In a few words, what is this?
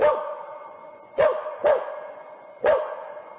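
dog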